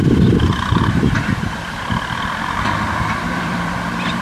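Kubota M6040SU tractor's four-cylinder diesel engine running under load while ploughing, loud for the first second, then settling to a quieter, steadier drone as the tractor moves away.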